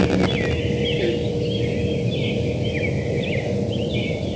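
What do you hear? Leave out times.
Foundry running: a steady buzzing hum with a held tone, and a dense, wavering high-pitched warble above it that sounds like a tornado siren.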